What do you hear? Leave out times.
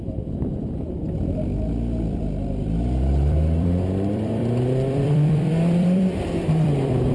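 BMW E36 318i's four-cylinder engine heard from inside the car during an autocross run.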